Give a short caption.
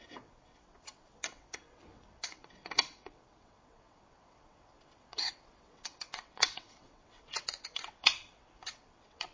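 Hand wrench working the M5 screws of a wheeled gantry plate on aluminium V-slot extrusion: irregular sharp metallic clicks and taps.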